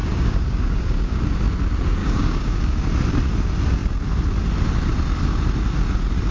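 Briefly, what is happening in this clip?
Motorcycle ridden at speed: heavy wind noise on the microphone over the engine, whose pitch rises and falls a few times.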